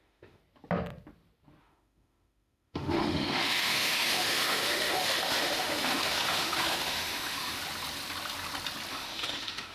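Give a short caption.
1991 Crane Plumbing commercial toilet flushed through its manual flushometer valve.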